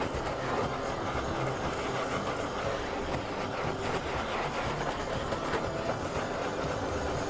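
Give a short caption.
Handheld butane torch running, its flame giving a steady rushing hiss as it is played over a hotteok on a griddle.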